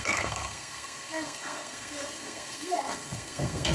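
Ginger-garlic paste frying in oil in a metal pot, sizzling quietly while a spoon stirs it, with the spoon clicking against the pot at the start and knocking once near the end.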